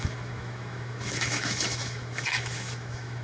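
Handling noise of a handheld camera moving over a guitar body: a faint click, a soft rustle, then a short sharp tap about two seconds in, over a steady low hum.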